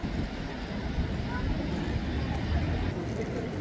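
Busy city-square ambience: voices of passers-by over the low rumble of a passing vehicle, heaviest in the first three seconds.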